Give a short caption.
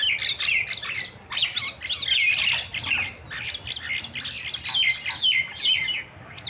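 Common mynas (Acridotheres tristis) giving rapid chattering calls in long, dense runs while two of them fight on the ground.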